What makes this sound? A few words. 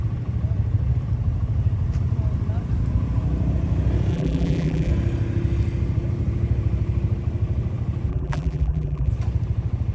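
monkey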